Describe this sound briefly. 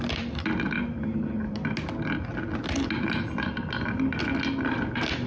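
A glass marble rolling around a plastic marble-run funnel and down its tracks: a steady rolling rumble with a ringing hum, broken by many sharp clicks and knocks as it strikes the walls and joins.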